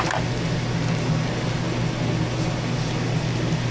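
Steady low background hum, with two brief sharp sounds just after the start while a cardboard eyeshadow palette is handled and opened.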